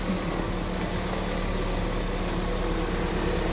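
Toyota MR-S's 1ZZ-FE 1.8-litre four-cylinder engine idling steadily. The owner feels it sounds a little milder since a molybdenum oil additive went in. There is one sharp click shortly after the start.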